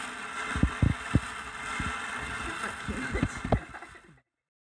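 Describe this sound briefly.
Steady background noise with irregular low thumps scattered through it.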